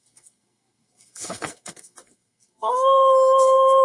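A short rustle of paper being handled, then a woman's long 'ooooh' of delight, held steady at one pitch for nearly two seconds and dipping slightly at the end.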